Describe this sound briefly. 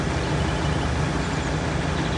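Steady low drone of idling engines, with faint short high chirps scattered throughout.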